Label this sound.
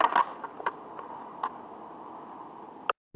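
skateboard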